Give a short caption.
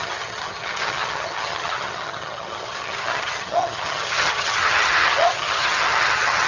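Skis carving on hard, icy snow: a rough scraping hiss that swells and fades with the turns.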